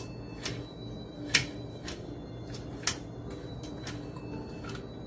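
Cookie press being adjusted: a few scattered sharp clicks from its metal plunger rod and plastic trigger handle, the loudest about one and a half seconds in.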